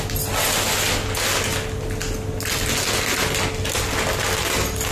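Plastic snack and grocery packets rustling and crinkling as they are handled, in several separate bursts with a few sharp clicks.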